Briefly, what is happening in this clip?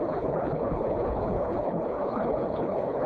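Creek water running over rocks in shallow riffles: a steady, even rush of water.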